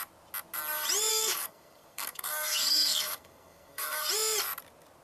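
An HV6130 flap servo whirring in short bursts, each whine rising then falling in pitch, about one a second, as the flap is pushed off centre by hand and the servo drives it back. The right flap servo is far too easily pushed off its centre position, which the owner takes for a problem with that servo.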